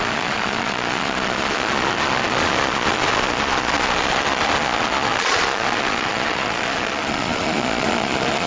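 City bus's diesel engine running at a stop and then pulling away, its note rising as it accelerates in the last few seconds. About halfway through, a short loud pneumatic hiss of air comes from the bus.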